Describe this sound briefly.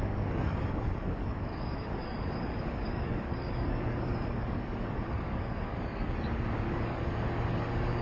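Loud tyre roar on asphalt, heard from a front-bumper mount on a Mazda MX-5 ND2, with the car's four-cylinder engine and exhaust audible underneath.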